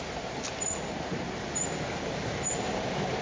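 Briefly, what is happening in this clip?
Steady outdoor background noise, like a distant wash of surf or wind.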